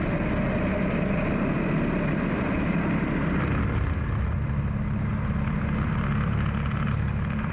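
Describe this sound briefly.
Small go-kart engine running steadily while the kart drives along, its pitch rising and falling a little with speed.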